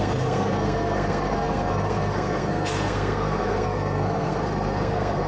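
Automatic food packing line running: a steady mechanical hum and rumble of conveyors and machinery, with one sharp click about three seconds in.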